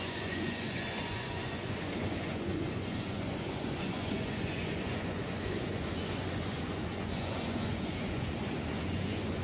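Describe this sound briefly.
Freight train of boxcars and centerbeam lumber flatcars rolling past: a steady rumble of wheels on rail.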